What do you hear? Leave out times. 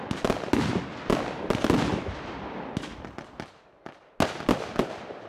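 Fireworks display.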